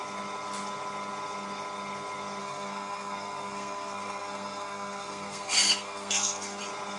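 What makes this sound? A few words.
heater coil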